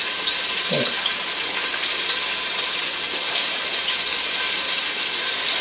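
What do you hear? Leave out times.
Flour-dredged chicken breast frying in hot oil in a stainless steel pot, a steady sizzling hiss with fine crackle, as the chicken browns before going into the oven.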